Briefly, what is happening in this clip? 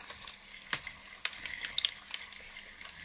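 3D-printed plastic track chain of an RC model dozer running free with the model lifted off the ground, its links clicking and rattling irregularly as they pass over the drive sprocket and idler wheel.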